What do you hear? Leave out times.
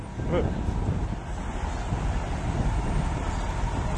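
Street traffic passing close by, a steady rumble of car engines and tyres on the road.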